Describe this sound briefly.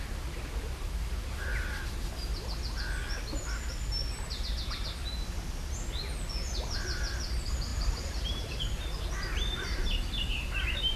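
Several wild birds singing and calling: short repeated calls, rapid high trills and warbling phrases, over a low steady rumble.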